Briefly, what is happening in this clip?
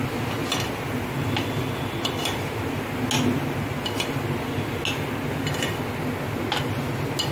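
About a dozen light, irregularly spaced clicks of a metal spoon against the appe pan and plate as the cooked appe are lifted out, over a low steady hum.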